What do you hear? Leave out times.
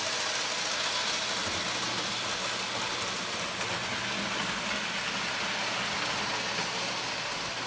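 Lionel toy train running on three-rail track.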